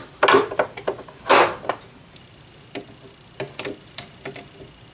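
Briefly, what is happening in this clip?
Irregular clicks, taps and knocks of a Brother LX3817 sewing machine's plastic body and parts being handled and moved about.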